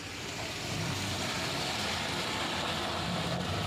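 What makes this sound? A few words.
pickup engine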